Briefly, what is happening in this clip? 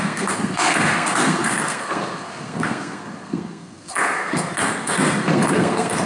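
Table tennis rallies: the ball clicking back and forth off the paddles and the table top in quick runs of sharp ticks, broken by short pauses between points.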